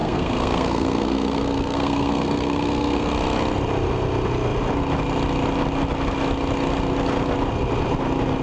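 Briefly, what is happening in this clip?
Harley-Davidson Iron 883 Sportster's air-cooled V-twin running under way, heard from the rider's seat.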